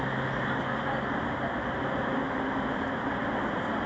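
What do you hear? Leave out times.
Running noise of a JR East 209 series 500-subseries electric train with GTO-inverter traction, heard from inside a motor car at a steady speed. A constant rumble of wheels on rail carries a steady motor and gear hum with no rise or fall in pitch.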